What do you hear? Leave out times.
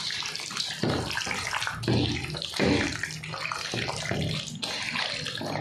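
Wet squelching and slapping of a bare hand kneading chicken pieces into a thick yogurt and spice marinade in a stainless steel bowl, continuous, with many small wet smacks.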